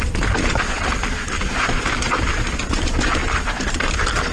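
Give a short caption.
Mountain bike riding down rocky dirt singletrack: tyres crunching on gravel, with a steady run of clicks and knocks as the bike rattles over stones, and wind rumbling on the camera microphone.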